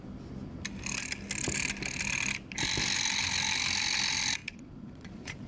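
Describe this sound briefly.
A 1978 telephone's rotary dial mechanism is wound and let go several times. Each return is a whirring rattle as the spring drives it back past the friction governor and pulse-dialing contacts.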